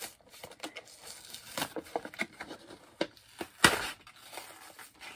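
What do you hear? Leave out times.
Plastic-and-cardboard blister pack of a toy train being handled and pried open.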